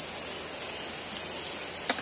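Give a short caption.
A steady, high-pitched drone of insects.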